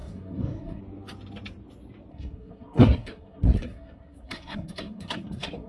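Inside the cab of a Hong Kong tram, replica fifth-generation car No. 120, while it runs: a steady low hum, two heavy clunks about halfway, then a quick run of sharp clicks and rattles near the end.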